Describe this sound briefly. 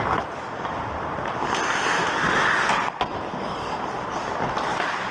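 Ice hockey skates scraping and carving on rink ice.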